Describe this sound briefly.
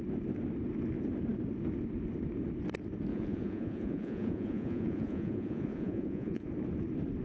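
Steady rush of wind over the microphone and tyre rumble from a road bike ridden fast on asphalt, with a few sharp clicks.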